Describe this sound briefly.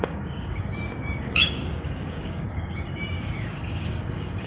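Red-wattled lapwing calling.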